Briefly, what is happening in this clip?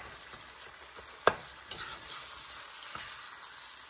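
Ground beef and sausage with chopped vegetables sizzling as they brown in a pan, stirred with a metal spoon.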